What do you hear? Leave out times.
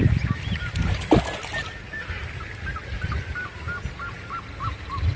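Birds calling.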